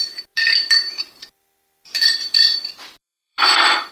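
A spoon clinking against a ceramic bowl and the clay pot as ginger-garlic paste is scraped out: a few short ringing clinks, then a longer scrape about four seconds in.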